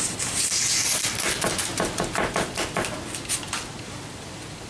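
Puff pastry being trimmed with a kitchen knife and pressed down on a metal baking tray: a short scrape, then a couple of seconds of light, irregular clicks and taps.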